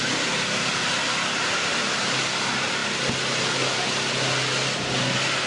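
Off-road 4x4 SUV's engine pulling at steady revs under load as it crawls up over rocks, getting louder near the end, with one brief knock about three seconds in.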